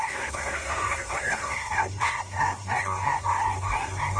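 A litter of newborn puppies squealing and whining together: many short rising-and-falling high cries overlap, several a second.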